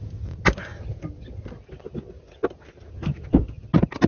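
Scattered sharp clicks and knocks of hands and parts being worked in a car's engine bay while tight hoses are tugged loose: one click about two-thirds of a second in, and a quick cluster of several near the end, the loudest among them.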